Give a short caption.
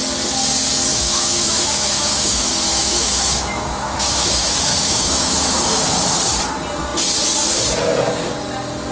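Compressed-air spray gun shooting thinned Raptor bed liner onto a jet ski's hull bottom: a loud spraying hiss in about six long bursts, broken by short pauses where the trigger is let go.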